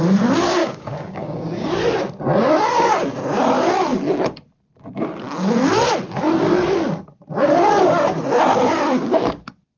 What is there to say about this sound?
Sound effects > Objects / House appliances
A recording of a medium suitcase zip being opened and closed. Fast and slow. Edited in RX11.
close, closing, opening, suitcase, unzip, zip, zipper